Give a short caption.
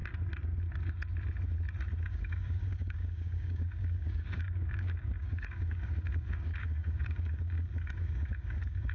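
Steady low rumble of wind and riding vibration picked up by a GoPro Hero 2 on a bicycle's seat post as the bike rolls along a paved path, with a fainter hiss above it.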